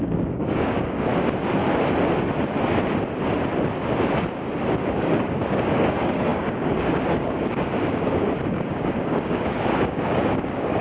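Wind buffeting the microphone: a steady rushing noise that rises and falls in gusts.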